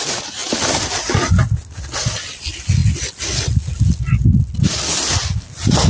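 Thin plastic bag rustling and crinkling as it is handled, in several spells of a second or two, with a low rumble underneath from about a second in.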